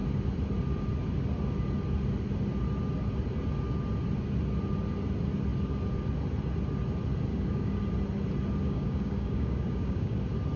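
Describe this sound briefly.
Cabin noise of a CRJ-900 airliner in descent: the steady drone and hum of its rear-mounted General Electric CF34 jet engines over rushing airflow, with a thin steady whine on top.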